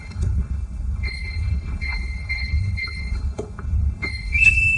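AMPall SP-8800 syringe pump's keypad beeping as its buttons are pressed. There is a short beep at the start, a run of four short beeps from about a second in, and another short beep after four seconds, with faint button clicks. Near the end comes a longer, slightly higher beep.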